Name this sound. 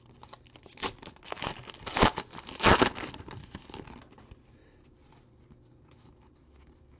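card pack wrapper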